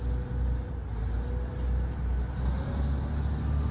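Boat engine running with a steady, heavy low rumble.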